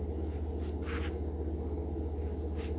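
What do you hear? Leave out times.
Soft scratchy rustles and light clicks of polyester fiberfill being poked and packed into a crocheted ball with the tips of scissors.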